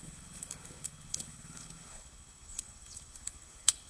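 Trials motorcycle engine idling with a steady low hum. A sharp click comes just before the end.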